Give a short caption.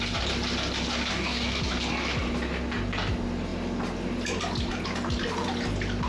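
Liquid sloshing and splashing in two spells: a small plastic bottle of bacteria starter being shaken and its contents dosed into the water of a saltwater aquarium.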